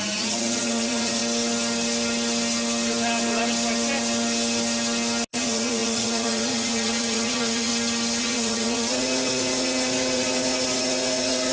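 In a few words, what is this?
motor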